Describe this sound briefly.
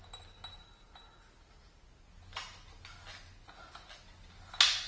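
Hand-cranked homemade metal rolling machine bending a 5/16 bar into a ring: a few light metallic clicks and clinks as the bar feeds through the rollers.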